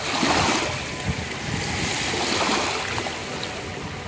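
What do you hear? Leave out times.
Small sea waves lapping and washing onto a beach, rising and falling in surges, with wind buffeting the microphone.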